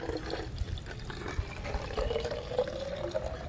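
Liquid pouring in a thin stream from a plastic tub into a plastic spray bottle, the pitch rising as the bottle fills.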